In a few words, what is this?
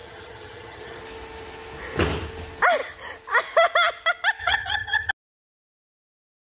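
vacuum cleaner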